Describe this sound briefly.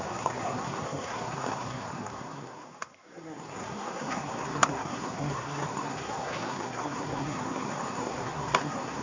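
Steady rushing room noise with a low hum.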